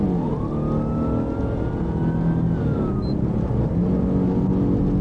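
Police car engine running hard under acceleration, heard from inside the car, its pitch dropping and climbing again as it shifts. A siren wails over it with one slow rise and fall.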